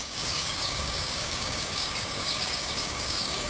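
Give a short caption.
Outdoor ambience of insects and birds chirping steadily, with a faint steady hum underneath.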